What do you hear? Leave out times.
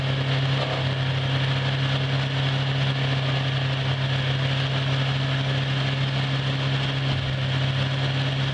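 1993 Brush Bandit wood chipper's Wisconsin four-cylinder gas engine running steadily at a constant speed, a loud even drone with a strong low tone.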